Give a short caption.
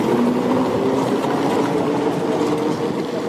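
Tram running along its street track, heard from inside the car: steady wheel and motor noise.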